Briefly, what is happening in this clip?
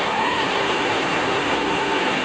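Steady cockpit noise of a Panavia Tornado GR1 in flight: airflow and its two RB199 turbofan engines running at an even level.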